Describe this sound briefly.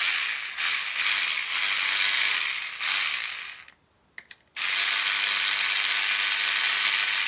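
Small cordless electric screwdriver running in three spells as it backs the motor screws out of an RC crawler's transmission.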